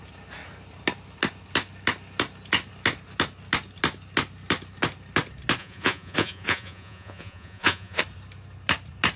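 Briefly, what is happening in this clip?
A baton hammering on the tip of a Spyderco ceramic knife blade to drive it through a piece of wood.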